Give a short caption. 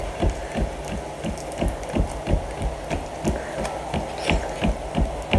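Plastic candy wrapper crinkling and crackling as it is picked open by hand.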